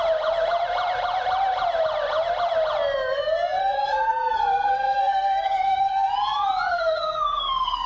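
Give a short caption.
Fire engine siren being tested through its tones.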